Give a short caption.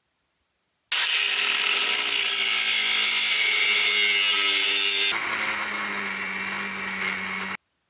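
Angle grinder grinding along the edge of a steel blade: a harsh grinding noise with a steady whine.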